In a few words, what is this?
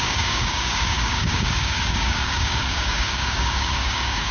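steam locomotive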